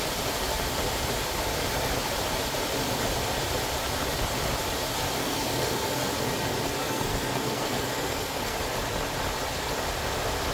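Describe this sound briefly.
Motorboat running at speed: a steady engine drone under the loud rushing hiss of the wake and spray beside the hull.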